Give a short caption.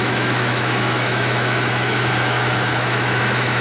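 Greaves Cotton 12-cylinder diesel engine of a 500 kVA generator set running loud and steady: a constant low hum under a dense, even mechanical rush.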